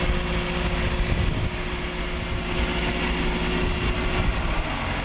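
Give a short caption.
Allis-Chalmers Model G tractor's small four-cylinder petrol engine running as the tractor is driven slowly.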